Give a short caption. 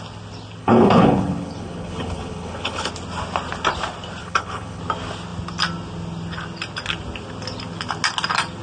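Brushcutter parts, including the plastic blade guard, being handled during assembly.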